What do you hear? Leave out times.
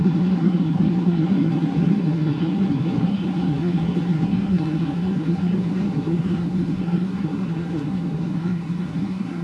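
Boeing 777-300ER cabin sound during a hard landing.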